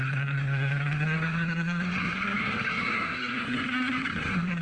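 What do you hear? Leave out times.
Rally car engine heard from inside the cabin at speed, revving up and down through the gears.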